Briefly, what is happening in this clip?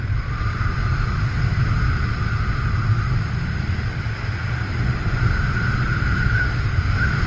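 Wind rushing over the camera's microphone during a parachute descent under canopy.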